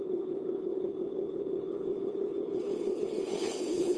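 JDM-168 RC Jeep crawler's drivetrain running in its fastest, fourth gear, with the wheels spinning free off the ground. The whir rises in pitch about two and a half seconds in as it speeds up.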